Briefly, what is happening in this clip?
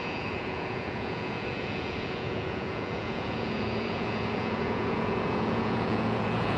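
Airbus A320-232's IAE V2500 turbofan engines running at taxi thrust as the airliner rolls slowly past: a steady jet whine and rumble with several held tones.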